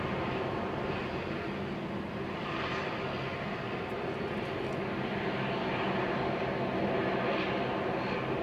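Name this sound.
jet engine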